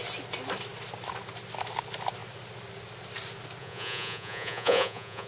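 Small pet animal moving about in its wire cage: faint scattered scratching and rustling in the bedding, with a few louder sharp clicks and knocks near the end.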